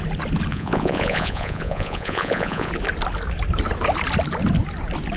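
Kayak on the water: light splashing and lapping with scattered small knocks and drips, over a steady low rumble of wind on the microphone.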